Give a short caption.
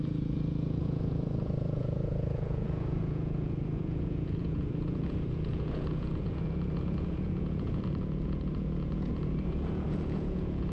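Vehicle engine running steadily while travelling along the road, a continuous low drone with road noise.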